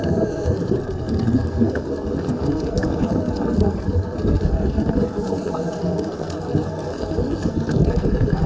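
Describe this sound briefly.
Underwater bubbling and rushing of air venting from helmet-diving (sea walk) helmets fed by surface air hoses, heard muffled through an underwater camera. It runs steady, with no break.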